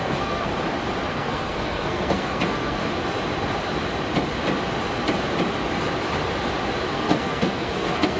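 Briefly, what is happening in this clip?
JR West 227 series electric train pulling into the platform, its wheels clacking irregularly over rail joints and points as the cars pass, over steady running noise with a thin high tone.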